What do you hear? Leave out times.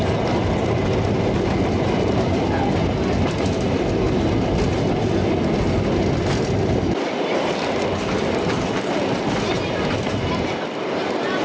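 785 mm narrow-gauge passenger train running, heard from an open coach window: a steady rumble and rattle, with the wheels clicking over the rail joints.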